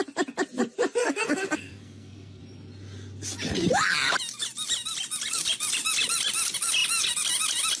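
A quick run of squeaks, then a short lull and a single brief rising-and-falling cry. After that, fast continuous high squeaking as a dog paws frantically at a slab of styrofoam.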